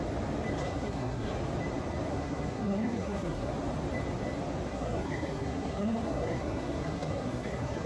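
Steady rushing noise of a restaurant kitchen's extractor hood and ventilation, with a faint high tone coming and going.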